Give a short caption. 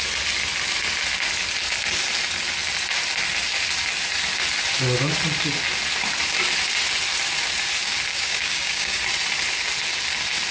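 Chicken thighs and finely chopped onions frying in a skillet, a steady sizzle with a few clicks and scrapes of a spatula and tongs against the pan.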